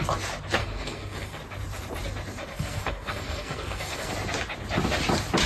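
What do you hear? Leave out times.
Boston terrier panting softly and quickly, with a few short clicks.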